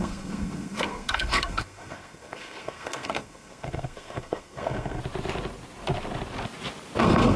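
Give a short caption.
Peeled logs knocking and scraping against each other as a log is worked up onto the top of a log wall: a series of sharp wooden thunks.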